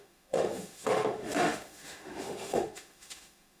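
Plastic plant pots being handled and set down, knocking and clattering: five or so sharp knocks in the first three seconds, then quieter handling.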